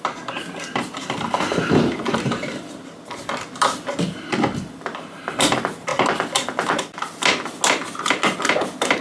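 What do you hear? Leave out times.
Old-work electrical box being screwed down into the wall so that its clamps grip the back of the wall.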